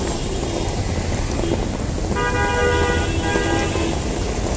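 A vehicle horn honks for about a second and a half, midway through, over the steady hiss of rain and the rumble of traffic on a wet street.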